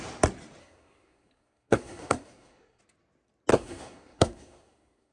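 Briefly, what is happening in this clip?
Consumer aerial fireworks firing in sequence.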